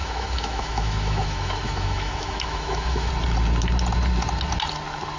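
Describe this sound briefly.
Water heard through an underwater camera as a freediver ascends: a low rushing rumble with a few sharp clicks.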